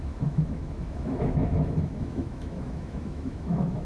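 Cabin noise of a class 350 Desiro electric multiple unit running: a steady low rumble with a few heavier low thuds and knocks, at about half a second in, around one and a half to two seconds, and just before the end.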